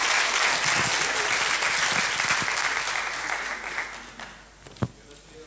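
Congregation applauding, the clapping fading away over about five seconds, followed by a single brief knock near the end.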